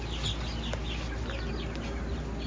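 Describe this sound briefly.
Chickens clucking, with short high bird chirps throughout.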